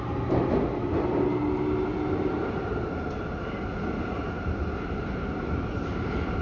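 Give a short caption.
Modernized Sofia metro train running between stations, heard from inside the car.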